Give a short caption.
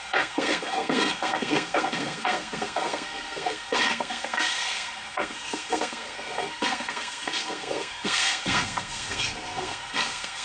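Irregular knocks, clatters and scraping of household objects being handled and rubbed.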